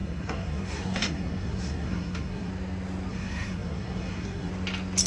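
Scattered metal clicks and clunks from a Tata 950 truck gearbox being shifted by hand with a rod in its top opening, a check of the freshly assembled gear selection; the loudest clunk comes about five seconds in. A steady low hum runs underneath.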